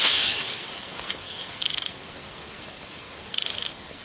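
A brief faint rustle of handling as a laptop is moved, then two short, faint buzzes with a fast flutter, one about two seconds in and one near the end.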